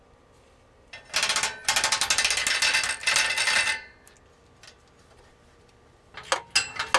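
Socket ratchet clicking rapidly for about two and a half seconds as a nut is worked loose, then a few separate metallic clinks near the end.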